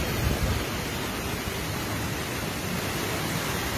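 Heavy rain falling on a flooded street with floodwater running, a steady dense hiss of water with an unsteady low rumble beneath it.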